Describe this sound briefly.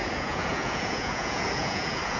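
Great Western Railway Class 800 passenger train approaching and running past at speed.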